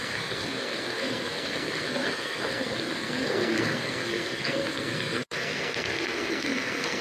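Thin potato slices deep-frying in hot oil in a pan: a steady sizzle with fine crackling. It breaks off for an instant about five and a half seconds in.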